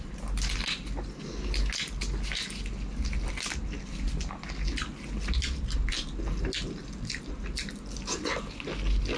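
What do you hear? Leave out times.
Boiled shrimp shells cracking and crackling as they are broken apart and peeled by gloved hands, mixed with chewing, close to a clip-on microphone.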